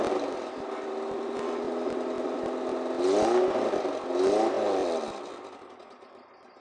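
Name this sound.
car engine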